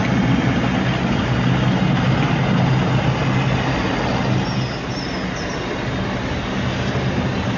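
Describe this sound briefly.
Model trains running past on the track.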